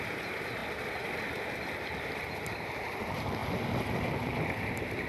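Steady road and wind noise of a moving vehicle, its low rumble growing stronger about halfway through.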